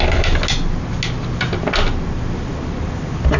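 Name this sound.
hand tools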